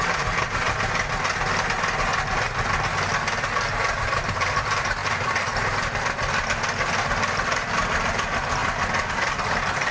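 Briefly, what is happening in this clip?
Small petrol engine of a tamping rammer running steadily, its foot pounding the gravel in a rapid, even stream of knocks. The rammer is running abnormally, which the uploader says leaves the compaction poor.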